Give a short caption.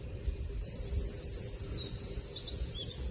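Steady high-pitched insect chorus.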